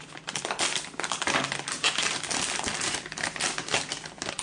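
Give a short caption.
Metallised anti-static plastic bag crinkling and rustling as it is handled and opened by hand.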